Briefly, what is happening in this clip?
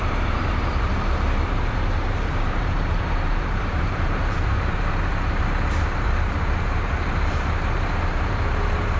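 Mack sander truck's diesel engine running steadily: a constant low drone with an even wash of noise over it, and a few faint clicks.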